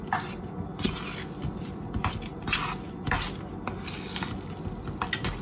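Stirring a thick mixture of sour cream and soft herbed cheese in a bowl: soft squishing with irregular light taps and clicks of the utensil against the bowl.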